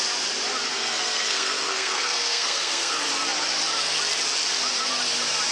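Pro Stock dirt-track race cars' V8 engines running at racing speed around the oval, the engine note rising and falling as they go by, with voices in the background.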